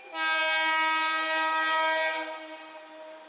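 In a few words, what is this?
train horn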